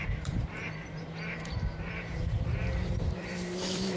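Ducks quacking repeatedly, about two calls a second, over a steady low hum. A sharp click sounds about half a second in.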